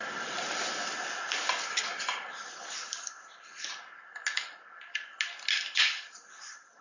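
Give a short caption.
A phone charger and USB cable being handled by gloved hands.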